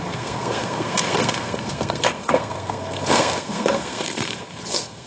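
Handling sounds of a bicycle being moved: a sharp knock right at the start, then scattered clicks and knocks with a brief rustle about three seconds in.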